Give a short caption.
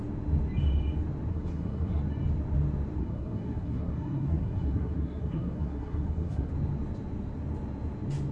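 Stadler B85600M low-floor tram running along the line: a steady low rumble of wheels on rail with a hum from the traction drive and scattered short clicks.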